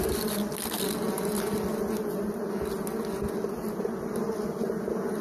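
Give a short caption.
Disturbed colony of wild honeybees buzzing steadily around their exposed comb as it is handled.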